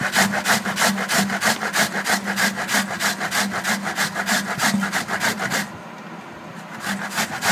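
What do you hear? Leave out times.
Red onion being rubbed back and forth on a flat, perforated steel hand grater: a fast, even rasping of grating strokes.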